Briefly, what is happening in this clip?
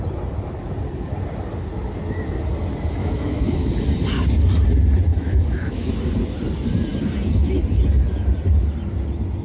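British Rail Class 313 electric multiple unit running along the platform past the listener, a low rumble of wheels on rail swelling and fading. A few sharp wheel clicks come around the loudest moment, and a steady motor hum follows as the rest of the train goes by.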